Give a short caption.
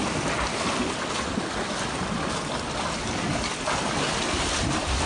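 Wind buffeting the microphone in uneven gusts over the steady wash of the sea against a rocky shore.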